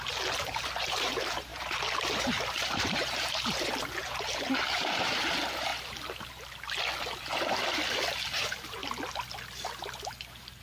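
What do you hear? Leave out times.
River water splashing and sloshing as a man wades and plunges his arms and body into it, feeling about by hand. The sound comes in irregular bursts.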